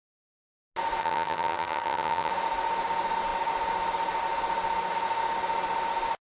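A steady droning noise with one strong high tone running through it, which switches on abruptly about a second in and cuts off abruptly shortly before the end, with dead silence before it.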